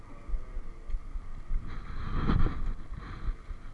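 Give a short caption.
Steady wind and surf noise on the microphone at a rocky shoreline.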